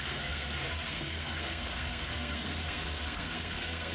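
Rabbit pieces sizzling steadily as they sear and brown in a clay cazuela, over a constant low hum.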